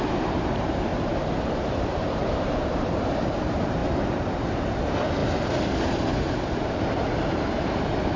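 Steady low rumbling noise with no distinct events, and nothing in it that can be picked out as the ship itself.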